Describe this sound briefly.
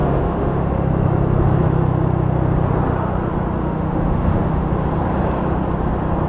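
Honda Wave 125's single-cylinder four-stroke engine running as the motorbike rides through town traffic, with wind and road noise.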